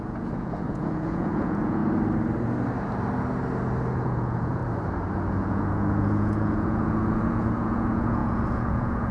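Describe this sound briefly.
Canadian Pacific diesel locomotive approaching at the head of a tank-car train, its engine running steadily.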